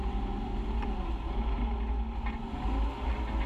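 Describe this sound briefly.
A side-by-side UTV's engine runs steadily over a rough dirt trail, its pitch rising and falling as the throttle changes. Scattered knocks and rattles come through from the bumpy ground.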